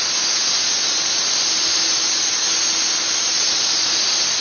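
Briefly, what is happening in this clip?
Handheld concrete-cutting saw cutting a concrete floor, its blade shroud drawing dust through a hose into a running bucket dust vacuum: a steady, loud, high rushing noise with a faint low hum, unbroken throughout.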